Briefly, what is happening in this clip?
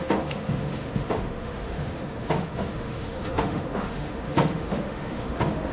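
Body sculpting machine running with its handpiece working over the skin.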